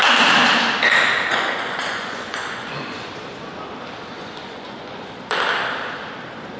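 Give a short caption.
Table tennis ball clicking off paddles and the table in quick succession, each hit ringing briefly.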